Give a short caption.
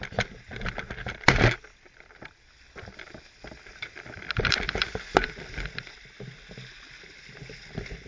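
A few sharp knocks as a pole-mounted action camera is handled.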